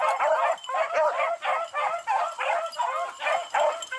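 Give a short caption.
A pack of beagles in full cry: many hounds baying over one another as they run a rabbit's track.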